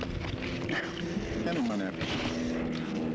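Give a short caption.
Voices with words too unclear to make out, over a steady hum.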